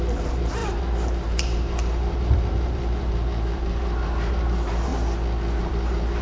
Cachoeira, Bahia, Brazil - O ar da sala
Grava;áo realizada com PCM dentro da sala de aula com o som do ar condicionado e o barulho de uma bolsa se abrindo.